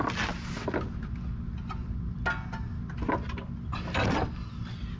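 Handling noise from a new Predator 459cc engine being turned around by hand on flattened cardboard: a few scattered knocks and scrapes, with the loudest thump a little over four seconds in. A steady low rumble runs underneath.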